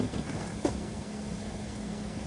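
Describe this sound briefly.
Log-flume ride boat travelling along its water channel: a steady rumble of rushing water and the moving boat.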